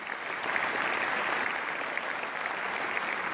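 A large audience applauding steadily, a dense wash of many hands clapping.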